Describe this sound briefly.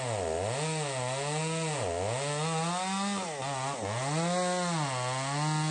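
Husqvarna two-stroke chainsaw bucking logs, its engine pitch sagging under load in each cut and rising again at full throttle as the chain comes free, over and over.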